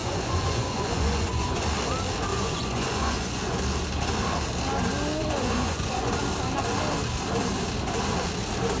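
Luggage-wrapping machine running, its turntable spinning a suitcase as plastic stretch film pulls off the roll and wraps around it: a steady hiss that starts abruptly and stops near the end.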